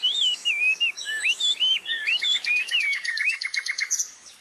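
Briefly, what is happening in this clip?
Common nightingale singing.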